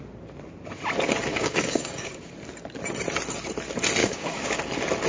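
Hands rummaging inside a zipped sling-bag compartment: fabric rustling with many light clicks and clinks of small items, starting about a second in.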